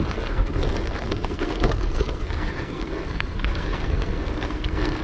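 Bicycle tyres rolling over a dirt road, with scattered small crackles from grit under the wheels and a low rumble of wind on the microphone.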